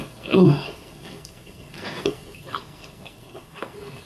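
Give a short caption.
A wooden spoon scooping and scraping through saucy curry turkey, rice and cabbage on a griddle tray, with small clicks.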